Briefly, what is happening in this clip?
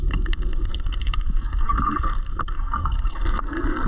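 Muffled underwater sound picked up by a submerged camera.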